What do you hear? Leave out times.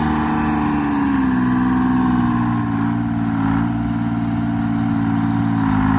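Timberjack 230 skidder's Detroit Diesel two-stroke engine running.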